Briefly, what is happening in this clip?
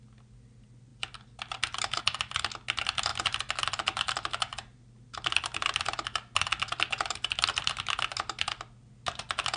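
Fast touch-typing on an X-Bows ergonomic mechanical keyboard with tactile Gateron Brown switches in its stock case and keycaps: a rapid, continuous clatter of keystrokes.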